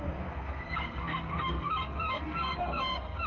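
Rapid run of gull cries, short harsh calls at about four a second, starting about half a second in.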